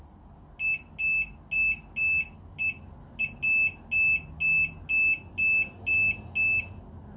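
YATO YT-28313 inductive voltage tester beeping in short, high-pitched beeps, about two a second, from about half a second in until about six and a half seconds in. The beeping signals that the tester senses live voltage from a cable hidden in the wall.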